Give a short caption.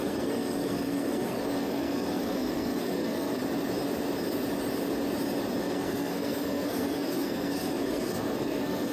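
Electric manicure drill running steadily at one constant pitch while filing old gel polish and base coat off fingernails.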